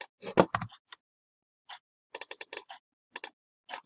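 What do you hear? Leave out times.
Computer keyboard keys and mouse buttons clicking: short taps in irregular clusters, with a quick run of keystrokes now and then and silent gaps between.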